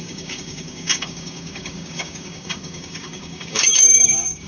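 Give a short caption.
A vehicle engine idling steadily with a low hum.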